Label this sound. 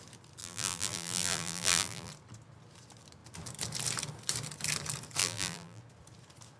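card pack wrapper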